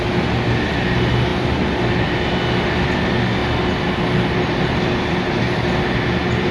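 Steady low city hum with a faint constant tone running through it.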